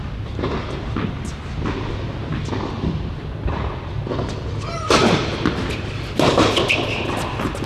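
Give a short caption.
Tennis ball struck hard by rackets in an indoor tennis hall, each hit echoing off the walls.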